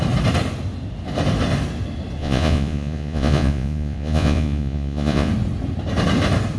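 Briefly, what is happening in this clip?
Double-stack intermodal container train rolling past loudly.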